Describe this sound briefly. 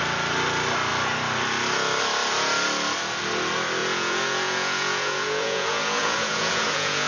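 A race car's engine held at high revs during a burnout, the pitch rising and falling as the throttle is worked, with a loud, steady rasp throughout.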